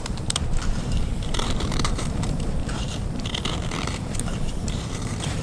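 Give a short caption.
Folding knife shaving a flat wooden slat in short, irregular scraping strokes, with a wood fire crackling.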